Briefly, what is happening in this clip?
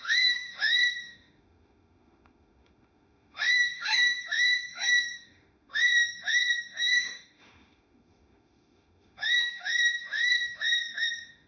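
White cockatoo calling in five bursts of four or five short, clipped, pitched notes each.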